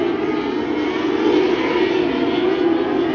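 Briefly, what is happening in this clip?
Non-wing micro sprint race cars racing on a dirt oval. Several high-revving engines overlap, their pitch rising and falling as they go around the track.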